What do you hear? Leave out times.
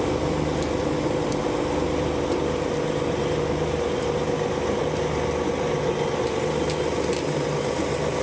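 Caterpillar 374 excavator's Cat C15 ACERT six-cylinder diesel running steadily with a low pulsing throb, with a couple of faint clicks.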